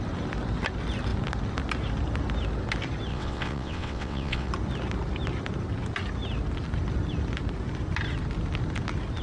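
A metal spoon clicking and scraping against a plate as food is scooped up, a sharp tick every second or so, the loudest about a second in and about six seconds in. Faint high chirps and a steady low rumble sit underneath.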